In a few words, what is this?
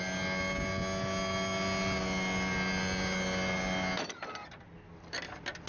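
liftgate pump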